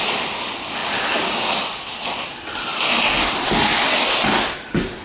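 A replacement window frame being lifted out of its opening: rustling and scraping as the frame slides against the jamb, with several sharp knocks in the last couple of seconds as it comes free.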